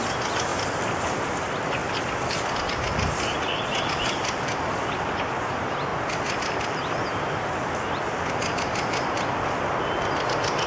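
Birds chirping and trilling in quick repeated high notes over a steady rushing background, with one brief thump just after the start.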